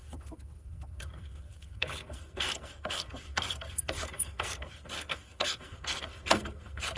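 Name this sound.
ratchet wrench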